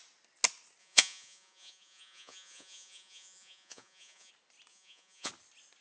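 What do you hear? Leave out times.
Hatchet chopping and splitting a partly rotten ash log into firewood and kindling.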